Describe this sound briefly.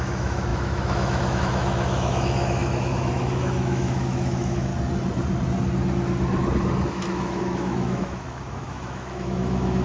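John Deere diesel engine of a TSE cable puller running steadily, driving the machine's hydraulic pump.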